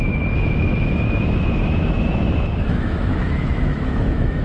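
Wind rushing over the microphone of a Bajaj Pulsar motorcycle riding at road speed, over the bike's running engine. A thin, high, steady whine sits above it and drops a little in pitch about three seconds in.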